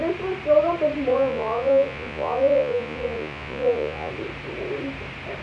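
A girl humming a wavering, wordless tune, the pitch rising and falling, tapering off about three and a half seconds in.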